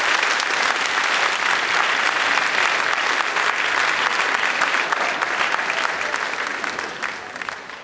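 Large audience applauding steadily, with many hands clapping at once. The applause fades away over the last couple of seconds.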